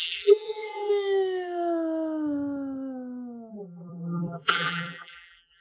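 A man's long groan sliding steadily down in pitch for about four seconds, a sound of dismay at a bad run of bets, ending in a short breathy exhale.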